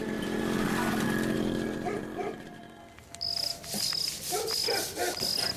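Film score swelling and then fading out over the first three seconds. After it, night ambience with a short high insect chirp repeating about every 0.7 s, and a soft knock just before the end as a pair of shoes is set down on the floor.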